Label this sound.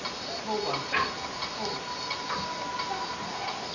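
wooden slat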